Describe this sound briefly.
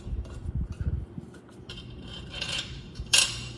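Screwdriver working a screw into the cast-iron flue top of a water heater: metal scraping and small clicks.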